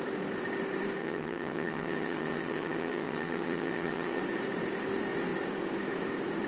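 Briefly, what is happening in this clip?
A steady motor hum holding a constant mid-pitched tone and a fainter, higher whine.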